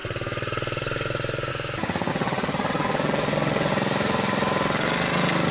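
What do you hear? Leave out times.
Craftsman LT1000 lawn tractor engine running steadily under load as it drives through sand and shallow river water.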